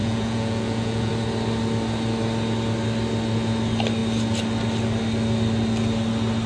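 A steady low machine hum, with a couple of faint clicks about three and a half seconds in.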